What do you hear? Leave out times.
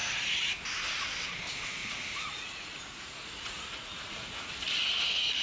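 Robotic packaging-line machinery running.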